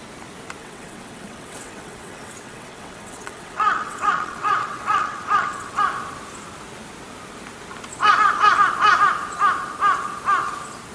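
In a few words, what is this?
crow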